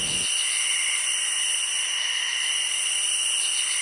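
A steady, even high hiss with no low end, like a filtered ambience bed, unchanging throughout.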